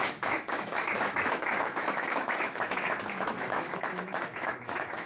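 Dense applause from many people clapping together, with the committee members clapping along.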